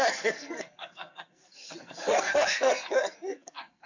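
Loud laughter in two bouts, the first right at the start and the second about two seconds in, each a quick run of short ha-ha pulses.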